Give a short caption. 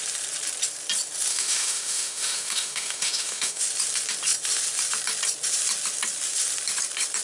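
Beaten eggs sizzling in hot oil in a stainless steel wok while a metal wok spatula scrapes and knocks against the pan, chopping the set omelette into pieces.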